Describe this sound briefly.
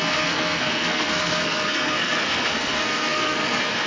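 Diesel locomotive engine sound from an HO model's MRC sound decoder, running steadily through the model's small speaker with a thin hum over a hiss.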